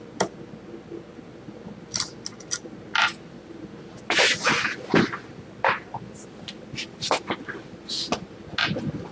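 Scattered small clicks, taps and scrapes of hand tools and parts being handled and set down on a plywood bench top, with a short rustling scrape about four seconds in.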